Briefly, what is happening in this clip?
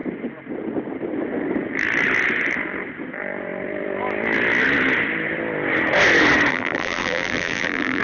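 Motocross dirt bike engines revving on a track, rising and falling repeatedly as the bikes accelerate and ease off. Several short rushing bursts of noise cut in over the engines.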